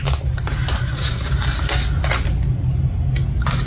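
A paper sticker sheet is handled and a planner sticker is peeled off it: crinkling rustles and a series of short crackles, the loudest about two seconds in, over a steady low hum.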